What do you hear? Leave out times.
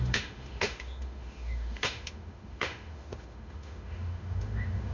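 A folding knife being batoned through a length of wood: sharp wooden knocks as a stick strikes the blade's spine, and the wood splits.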